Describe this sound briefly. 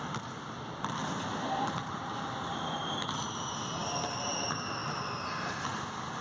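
A basketball being dribbled on an indoor court floor, repeated knocks over a steady loud noise.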